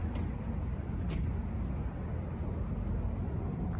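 Steady city street traffic noise, with passing cars. A brief sharp knock about one and a half seconds in is the loudest sound.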